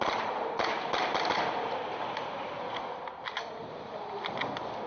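Airsoft guns firing irregular single shots, sharp cracks: five loud ones in the first second and a half, then fainter shots in small clusters later on, over a steady background hiss.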